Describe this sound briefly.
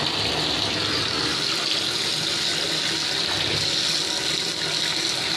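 Bathtub faucet running, a steady stream of water pouring into the tub.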